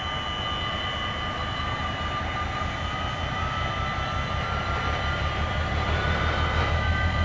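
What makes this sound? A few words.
freight train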